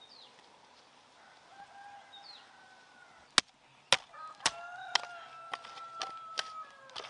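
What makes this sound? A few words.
rooster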